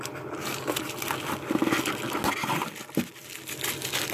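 Plastic wrapping crinkling and cardboard rustling as hands work packaged items out of a compartmented cardboard box. A sharp tap comes about two and a half seconds in, and a smaller one just after three seconds.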